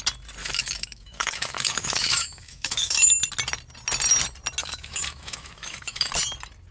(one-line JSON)
{"title": "Srem, Andrew's house - metal rubbish", "date": "2010-07-03 12:54:00", "description": "rummaging with scraps of metal, old pipes, chains, bolts, wire, nails, rusty tools etc.", "latitude": "52.09", "longitude": "17.00", "altitude": "85", "timezone": "Europe/Warsaw"}